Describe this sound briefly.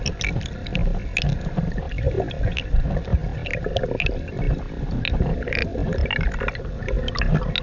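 Water noise through a camera housing underwater.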